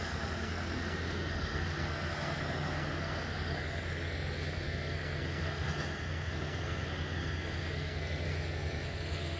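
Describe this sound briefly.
A heavy machinery engine running steadily throughout.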